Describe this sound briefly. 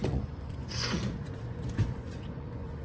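Light knocks and taps of kittens playing on a wooden floor, scattered at irregular intervals over a steady low hum.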